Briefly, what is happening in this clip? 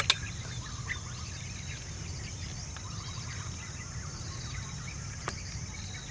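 Insects shrill steadily and high-pitched throughout, with a few faint clicks.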